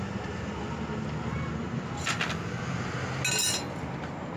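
Metal tractor brake plates clinking as they are handled and set down on one another: one sharp clink about two seconds in, then a brief ringing clatter of metal about a second later.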